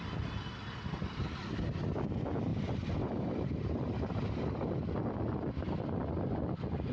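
Steady vehicle and road noise heard from a moving vehicle, a dense low rumble with wind on the microphone.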